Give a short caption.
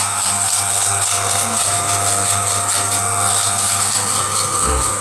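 Corded electric hair clippers buzzing steadily as they cut a man's hair.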